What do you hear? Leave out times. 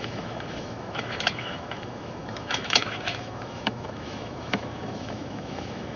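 Sewer inspection camera push cable being fed down a main sewer line.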